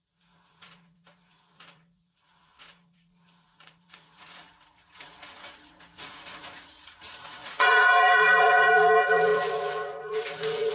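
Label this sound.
church bell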